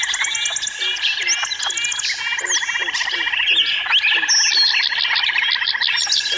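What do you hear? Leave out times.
Dense outdoor chorus of calling animals, frog-like and bird-like: a steady high drone under rapid repeated pulsing calls, clicks and short gliding chirps.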